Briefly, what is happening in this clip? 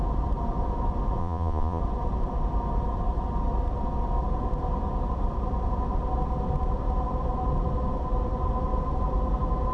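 Car cruising at steady speed, heard from inside the cabin: a constant low rumble of road and tyre noise with a steady hum of engine and drivetrain over it.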